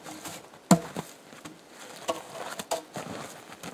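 Boots crunching in packed snow while small logs are hooked and handled with a pulp hook, with a sharp knock about a second in and a few lighter knocks later.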